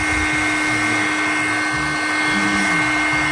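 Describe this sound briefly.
Electric hot-air blower running steadily, a rush of air with a steady whine and hum, reheating and softening shoe-polish wax on a black marble clock case.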